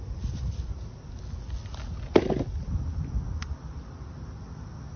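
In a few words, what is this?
insects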